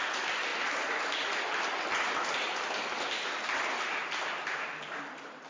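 Audience applauding: many hands clapping, loud at first and dying away gradually over the last two seconds or so.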